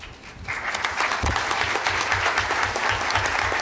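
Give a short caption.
Audience applauding.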